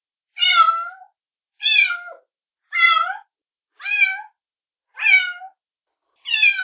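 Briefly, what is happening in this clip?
Kittens meowing.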